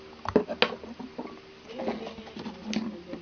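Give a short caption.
Light knocks and clicks of a plastic food tray being handled.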